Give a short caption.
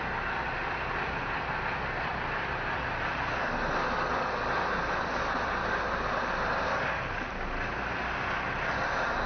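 Lorry's diesel engine running, heard from inside the cab as the truck is manoeuvred slowly, with a steady hiss over it.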